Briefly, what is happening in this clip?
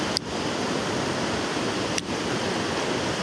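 A rain-swollen mountain stream rushing over a rocky riffle: a steady hiss and roar of flowing water.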